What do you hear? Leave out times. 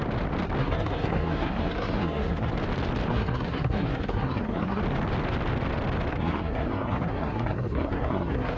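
KTM 390 Adventure's single-cylinder engine running on the move.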